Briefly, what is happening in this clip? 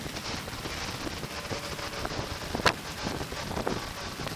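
Wind rushing over the microphone, mixed with the road and engine noise of a Honda Goldwing GL1500 motorcycle on the move.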